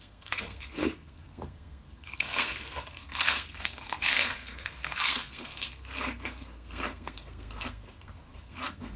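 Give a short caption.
Close-up crunching and chewing of a cabbage-leaf wrap of spicy pounded cucumber salad.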